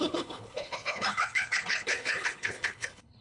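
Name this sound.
laughter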